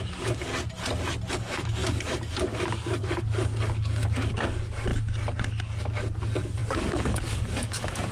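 Irregular rubbing and scraping with many small clicks: a hand and sleeve working among the engine-bay wiring and hoses while unscrewing the automatic transmission filter canister by hand. A steady low hum runs underneath and fades about six and a half seconds in.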